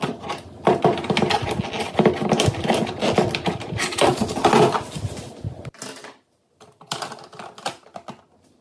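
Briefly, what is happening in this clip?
Plastic parts of a robot vacuum being handled and clicked together.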